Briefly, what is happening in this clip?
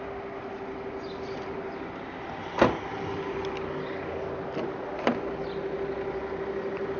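A steady hum runs throughout.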